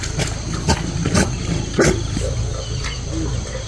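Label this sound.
animal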